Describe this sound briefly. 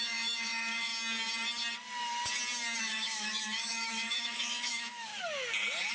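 Small power grinder with a grinding wheel, running at a steady high whine as it grinds down MIG plug welds in sheet-steel car body panel.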